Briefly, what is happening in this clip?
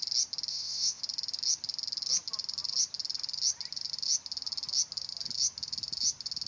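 Large brown cicada (Graptopsaltria nigrofuscata) singing.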